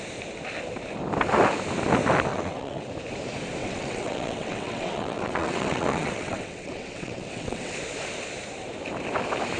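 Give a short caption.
Skis scraping and hissing over soft spring snow during a downhill run, mixed with wind rushing over a helmet camera's microphone.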